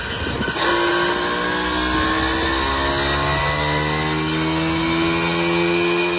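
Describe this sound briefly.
Classic Vespa scooter's two-stroke single-cylinder engine making a dyno pull.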